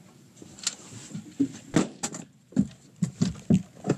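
Precision rifle and gear knocking against a wooden shooting barricade as the rifle is lifted out and repositioned: a string of irregular knocks and clunks on wood, the sharpest about halfway through.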